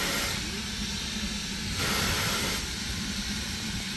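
Steam locomotive standing at the platform, hissing steam steadily, with louder bursts of hiss about every two and a half seconds.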